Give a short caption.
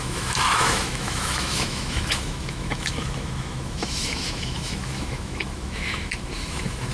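Close-up chewing and biting of a brisket sandwich: soft, scattered mouth clicks and smacks, with a few louder ones.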